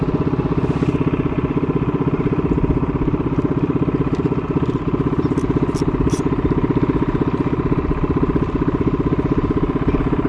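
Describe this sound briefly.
Boat engine running at a steady, even drone, with a few faint ticks over it.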